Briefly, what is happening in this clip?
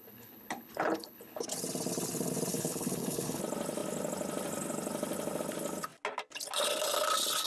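Wet green whetstone being lapped flat, a flattening plate rubbed back and forth across its face in a steady gritty scraping, with water running from a tap.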